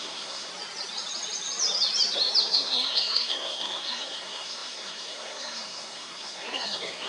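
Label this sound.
bird song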